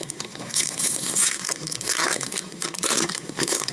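Trading-card pack wrappers crinkling and tearing as packs are opened by hand: a run of irregular crackly rustles, the loudest about two seconds in and again about three seconds in.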